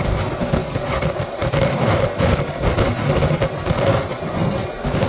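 Water heating toward the boil around a lit 12 V bulb submerged in a glass, with an irregular crackling and ticking of bubbles forming and collapsing on the hot glass. A faint steady hum runs underneath.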